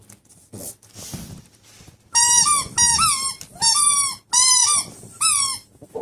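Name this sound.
dog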